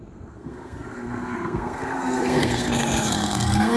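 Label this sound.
race car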